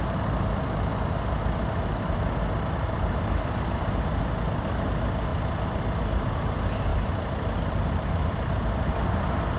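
Steady low outdoor rumble with a faint, steady mid-pitched hum above it; nothing starts or stops.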